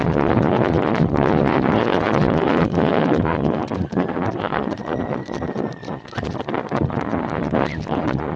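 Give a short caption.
Wind buffeting the microphone of a camera carried aloft on a kite: a loud, continuous rush broken by fast, irregular rattling knocks as the rig shakes. A faint high whistle comes and goes.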